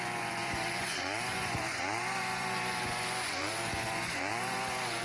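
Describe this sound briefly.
A 42cc backpack brush cutter running at high revs, its square nylon trimmer line cutting grass.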